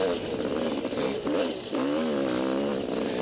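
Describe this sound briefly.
Gas Gas EC250 two-stroke dirt bike engine under way on a dirt trail, its revs rising and falling constantly as the rider works the throttle.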